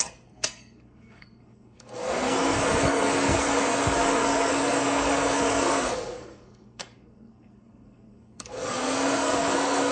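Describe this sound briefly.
Handheld hair dryer running steadily with a hum, blowing on damp metal parts.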